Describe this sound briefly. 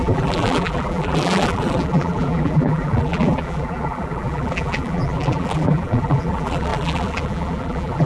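Cabin road and engine noise of a BMW X5 30d fading as it slows to a stop.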